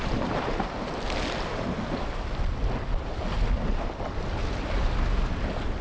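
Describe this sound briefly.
Wind buffeting the microphone in an uneven, gusty low rumble, over a noisy wash of water and waves.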